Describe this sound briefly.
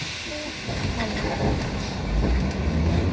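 Saint Petersburg Metro train pulling out of a station.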